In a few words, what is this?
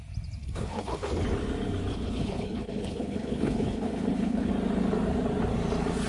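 vehicle engine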